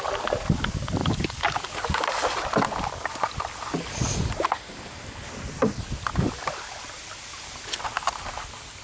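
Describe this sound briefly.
Paddling a small boat on a river: paddle strokes splashing in the water, with irregular sharp knocks of the paddle against the hull.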